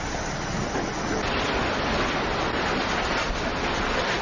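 Storm wind and heavy rain: a steady rushing noise, with a change in its tone about one and a half seconds in.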